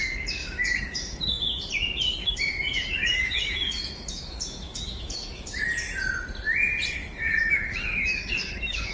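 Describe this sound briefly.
Chorus of several songbirds singing over one another: rapid high trills of quick repeated notes and short falling whistled phrases, with two brief lulls.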